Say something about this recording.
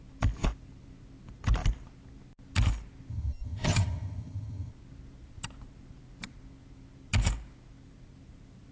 Sound effects > Objects / House appliances
FUJITSU Computers Keyboard - key Press Mono Multi-take
Close-up, H2N, individual-key, Key, Keyboard, key-press, Zoom-Brand, Zoom-H2N